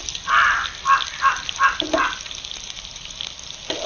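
Chicken pieces sizzling in hot oil in a nonstick frying pan as a metal spatula moves and lifts them, a steady fine crackle. Short bird calls repeat several times in the background.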